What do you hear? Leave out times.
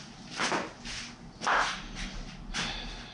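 Scattered handling noises at a workbench: small clicks and rustles, irregularly spaced, as small hardware parts are picked up and fiddled with by hand.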